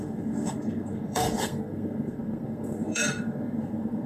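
Metal spoon clinking against a metal cooking pot of stew twice, about two seconds apart, the second clink ringing briefly, over a faint steady hum.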